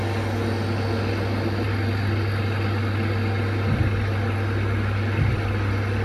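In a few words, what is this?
mobile phone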